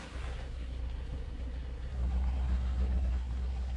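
Sailboat's inboard diesel engine droning steadily under way, getting louder about two seconds in.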